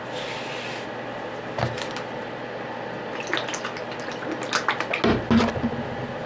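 Oil poured from a bottle into a palm and worked into hemp rope by hand: a run of short wet, squishing clicks, loudest a little after five seconds in. A single sharp click comes about two seconds in.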